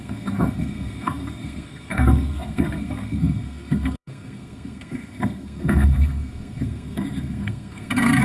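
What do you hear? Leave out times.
On-board sounds of a small sailing yacht under way in light wind: irregular knocks and clunks from the boat and its deck gear, with a few low rumbles.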